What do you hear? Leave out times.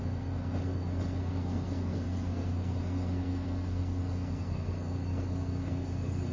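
Amtrak Northeast Regional passenger cars rolling slowly past, with a loud steady low hum.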